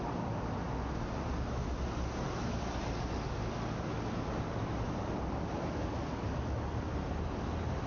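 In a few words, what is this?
traffic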